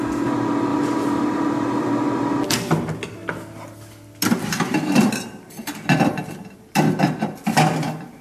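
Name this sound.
air fryer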